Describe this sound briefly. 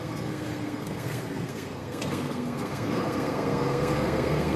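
Volvo B7RLE bus's six-cylinder diesel engine and drivetrain heard from inside the saloon, rising and falling in pitch as the bus pulls away, changes gear and slows, with a few short knocks and rattles from the body.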